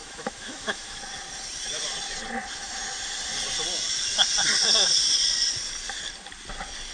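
Electric motor and gear train of a radio-controlled rock crawler whining as it drives, loudest a little past halfway.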